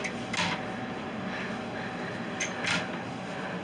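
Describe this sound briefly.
A pen and a clipboard hung on a wall tap and knock against the wall in a few short, sharp clicks as someone signs a sign-in sheet, over a steady low hum.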